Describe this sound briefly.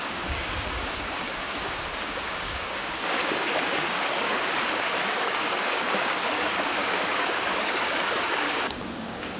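Shallow creek running steadily.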